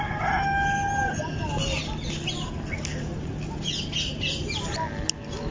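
A rooster crows once at the start, one long held note lasting about a second and a half, then faint chirps. Near the end there is a single knock of a small hand hoe digging in dry soil.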